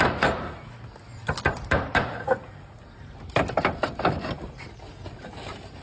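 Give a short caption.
Roof tiles knocking and clacking as they are laid and seated onto timber battens.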